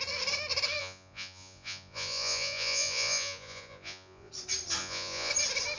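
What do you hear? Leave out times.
Blue-headed parrot (Pionus) chicks about a month old, giving harsh, raspy begging calls.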